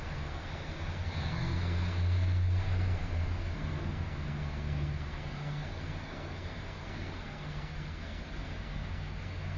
Walked through the underpass from the station platform to station exit, Binaural recordings, Zoom H4n+ Soundman OKM II
Yilan County, Taiwan, November 2013